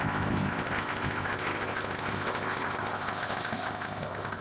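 Engine of the vehicle carrying the camera running as it drives slowly, with a fast rattling pulse over a steady road and engine noise.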